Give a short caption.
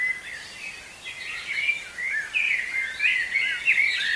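Small birds chirping and twittering in busy bursts, with quieter spells between.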